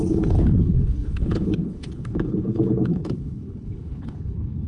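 Electric trolling motor humming steadily. It cuts out about a second in, comes back briefly around two and a half seconds in, and is on again near the end, with scattered sharp clicks from handling the rod and spinning reel.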